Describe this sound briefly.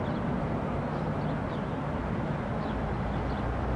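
Jet engines of a taxiing Embraer E175 running at low taxi power, heard from a distance as a steady rush.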